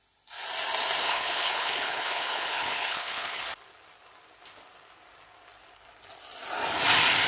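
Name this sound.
sizzling pot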